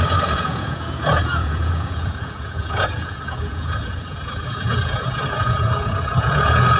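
Distant Belarus 510 tractor's diesel engine running under load as it pulls a disc harrow to level a field: a faint, low, steady drone, a little louder near the end.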